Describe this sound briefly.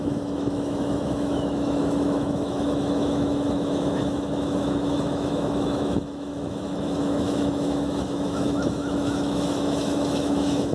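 Water jet from a hose nozzle spraying and hissing against the finned condenser coils of an air-cooled SKM chiller as they are washed, over a steady machine hum.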